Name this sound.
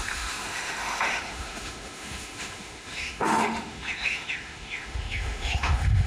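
bucket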